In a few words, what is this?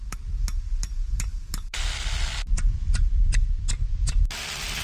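hammer drill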